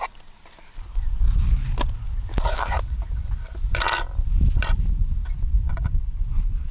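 Snake gourd being cut and scraped on a wooden chopping board: knife and fingers scraping out the seeds, with bangles jingling. A low rumble of wind on the microphone sets in about a second in.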